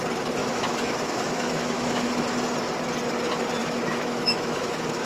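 Steady engine and road noise of a moving car, heard from inside the cabin, with a constant low hum.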